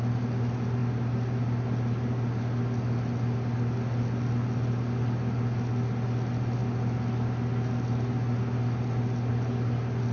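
HP DV6000 laptop's cooling fan running steadily: an even low hum with a few fainter steady tones above it.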